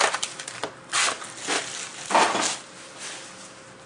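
Cardboard trading-card box being handled and a foil-wrapped card pack slid out of it, a few brief scraping and rustling sounds. The loudest comes about two and a half seconds in, and it is quieter after that.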